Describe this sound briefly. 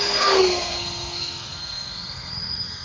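Freewing F5 Tiger electric ducted-fan RC jet, fitted with a 12-blade fan, flying past with a hairdryer-like whine.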